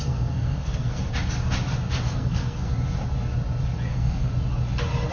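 Steady low rumble, with a few faint clicks over it and a louder brief noise near the end.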